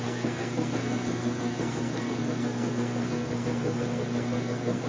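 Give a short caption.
Steady low electrical hum of a running motor or appliance, unchanging throughout.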